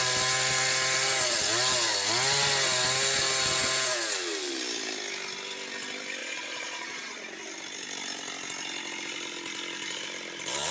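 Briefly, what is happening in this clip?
Stihl chainsaw cutting through a thick wooden slab at full throttle.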